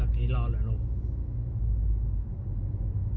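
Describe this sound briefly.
Steady low road and engine rumble heard from inside the cabin of a moving car, with people talking at intervals over it.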